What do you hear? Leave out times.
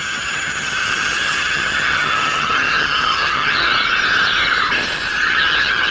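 Espresso machine's steam wand frothing milk in a jug: a steady hissing squeal whose pitch wavers, growing a little louder.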